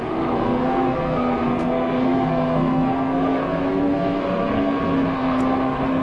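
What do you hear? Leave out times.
A pickup truck's engine held at high revs as it churns through a deep mud pit, its tyres spinning and flinging mud.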